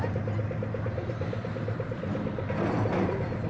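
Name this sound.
rail vehicle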